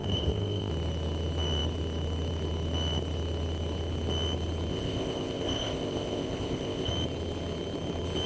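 Light aircraft engine and propeller droning steadily, heard from inside the cockpit, with a thin high tone running over it that swells briefly about every second and a half.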